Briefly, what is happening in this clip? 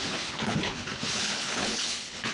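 Large cardboard box and its packing being handled: rubbing, scraping and knocking as the contents are worked out of the snug-fitting box.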